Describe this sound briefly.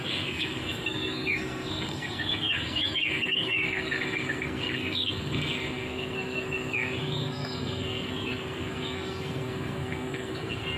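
Small birds chirping again and again, short calls with quick downward sweeps, over a steady outdoor background noise.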